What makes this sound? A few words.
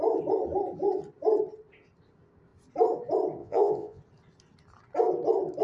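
dog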